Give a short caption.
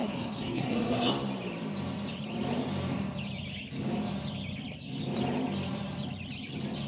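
Budgerigars, mostly young chicks, chirping over and over in a fast run of short high calls.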